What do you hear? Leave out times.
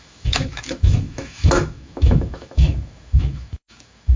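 Irregular plastic clicks, snaps and short scrapes as the plastic housing parts of a Braun Series 5 electric shaver are unhooked and pulled apart by hand.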